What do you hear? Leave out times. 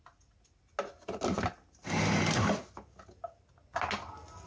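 Food processor lid clicked into place.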